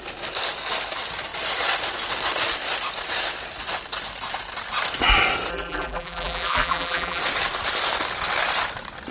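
Packaging being handled during an unboxing: steady crinkling and rustling of wrapping as parts are dug out of a box, with a couple of knocks about five and six and a half seconds in.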